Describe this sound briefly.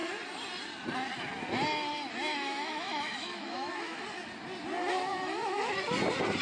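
Several 1/8-scale radio-controlled buggies racing, their small motors revving up and down together in overlapping high-pitched notes.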